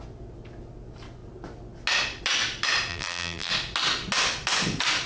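A wooden meter stick striking a rolling bowling ball again and again from behind, pushing it along. There are sharp knocks about two and a half times a second, starting a little under two seconds in.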